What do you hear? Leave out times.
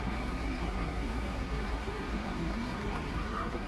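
Steady low rumble of a train at the station, with a few faint, short, thin squeaks over it.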